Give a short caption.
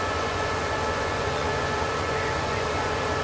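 SRT CDA5B1-class diesel-electric locomotive idling at a standstill: a steady engine hum with several constant whining tones, unchanging throughout.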